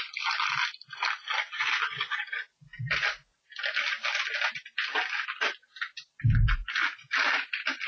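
Packaging of a blind-box mystery figure crinkling and crunching in irregular bursts as it is torn open by hand. There is a soft thump about two and a half seconds in and a louder dull thump about six and a half seconds in.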